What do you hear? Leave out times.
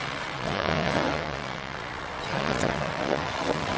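Car engines running and revving, the engine noise rising and falling in several swells.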